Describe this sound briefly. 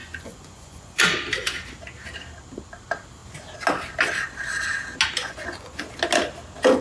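Wiring harness connectors and wires clicking and rustling against the car body's sheet metal as a bundle is pulled through a small hole. The clicks come at irregular moments, about eight sharp ones in all.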